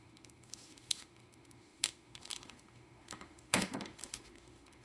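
Scissors snipping through a thin plastic bag, with the plastic crinkling; a few sharp clicks and snips, the loudest about three and a half seconds in.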